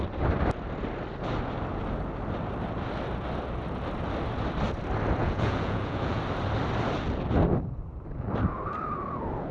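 Strong wind buffeting the microphone: a loud, unbroken rush that rises and falls with the gusts. Near the end a short whine rises and falls in pitch.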